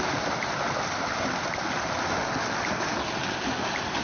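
Dense, continuous splashing of a mass of fish thrashing at the water surface as they are crowded together in a harvest net.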